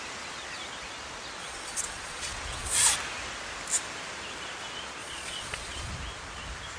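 A plastic cable tie zipped tight through its ratchet in one short rasp about two and a half seconds in, with single sharp clicks about a second before and after it, over a faint steady outdoor background.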